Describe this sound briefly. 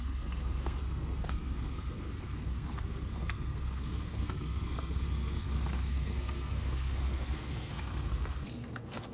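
Steady low rumble inside a car's cabin.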